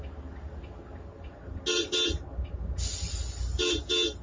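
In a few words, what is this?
bus horn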